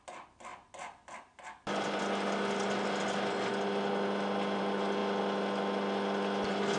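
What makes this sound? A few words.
electric drill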